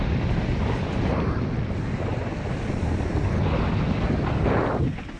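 Wind rushing over the microphone of a camera carried fast down a dirt singletrack trail, with a low rumble of the ride underneath. It swells a little over four seconds in, then briefly drops.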